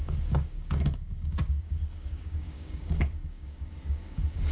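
A few short plastic clicks and knocks as a stick blender's motor unit is fitted onto the lid of its chopper bowl, over a steady low rumble; the blender is not yet running.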